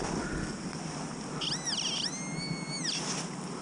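Handheld metal-detecting pinpointer sounding as it is probed over a clod of soil, signalling a buried metal target, which is a shotgun cartridge. A few high-pitched tones slide up, hold and slide down, the longest held for about a second near the middle.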